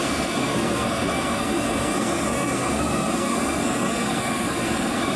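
Steady, loud hiss of a noise test signal from a loudspeaker, used to measure the microphones' frequency response on a real-time analyser.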